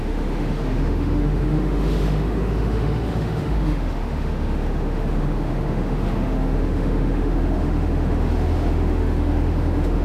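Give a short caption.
Interior of a Volvo B5LH hybrid double-decker with a Wright Gemini 2 body, on the move.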